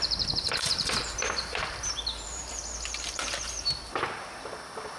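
About half a dozen sharp wooden knocks or snaps spaced irregularly, with small birds chirping in the background.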